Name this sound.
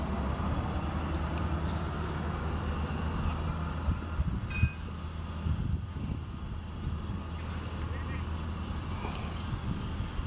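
engine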